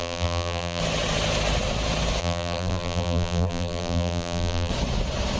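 Heavy diesel engine idling steadily at close range.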